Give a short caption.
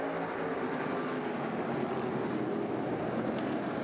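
A pack of dirt-track race cars running on the oval. Many engine notes overlap, rising and falling as the cars go by.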